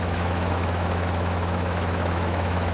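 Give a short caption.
US Coast Guard MH-60 Jayhawk helicopter hovering close by: loud, steady rotor and turbine noise, a strong low drone under a wide rush of sound.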